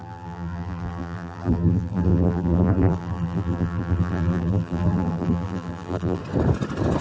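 Motorcycle riding along a dirt track, its engine running under heavy wind buffeting on the microphone. The wind noise gets louder about one and a half seconds in and stays gusty.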